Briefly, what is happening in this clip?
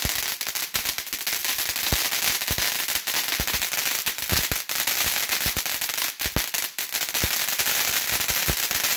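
Santan Fireworks FW190 ground fountain burning.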